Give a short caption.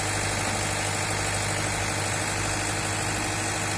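Diesel engines of heavy construction machinery idling steadily with a low hum.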